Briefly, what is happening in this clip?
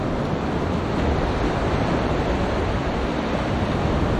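Small waves breaking and washing up on a sandy beach, a steady surf hiss with wind on the microphone.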